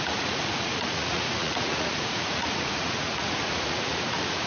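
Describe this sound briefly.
Steady rushing of a swollen, muddy floodwater river.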